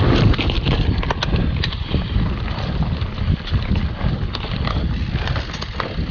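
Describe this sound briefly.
Mountain bike riding fast down dirt singletrack: knobby tyres crunching over dry pine needles, leaves and twigs, with frequent sharp clicks and knocks from the bike over bumps and roots.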